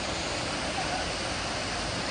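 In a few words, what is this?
ambient noise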